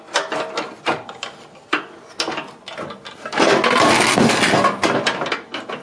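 Metal clicks and knocks from an aluminium tailpipe section and its seat-post clamp being handled and fitted onto a steel exhaust pipe, with a longer scraping stretch a little past the middle.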